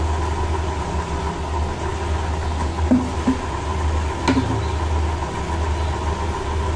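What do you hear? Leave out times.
Metal kitchen utensils clinking and scraping against a steel bowl and an iron kadai in two short runs, with two light knocks later, over a steady low hum.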